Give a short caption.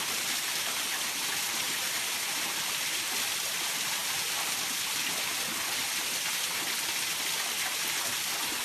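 Water falling and rushing over rocks at a thin, low-flow waterfall.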